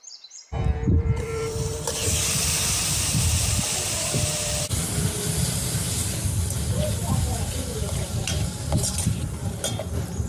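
Beef cubes sizzling in a hot nonstick pot, louder for the first few seconds and then settling to a steadier sizzle, with a metal spoon clicking and scraping against the pot as the meat is stirred.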